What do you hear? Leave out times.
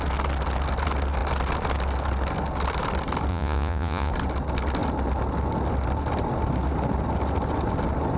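Road and wind noise picked up by a bicycle-mounted camera's microphone while riding in city traffic: a steady low rumble under an even hiss, with passing vehicles mixed in.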